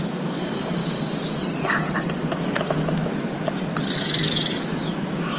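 Hands kneading and stretching a large batch of glittery, bead-filled slime, with soft squishing and a brief crackling hiss about two-thirds of the way in.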